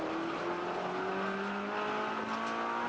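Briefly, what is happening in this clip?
Honda Civic N1 race car's four-cylinder engine running hard, heard from inside the cabin.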